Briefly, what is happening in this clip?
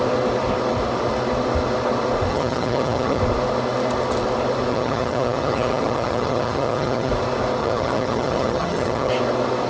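Kitchen range hood exhaust fan running steadily: a constant hum with a steady mid-pitched tone.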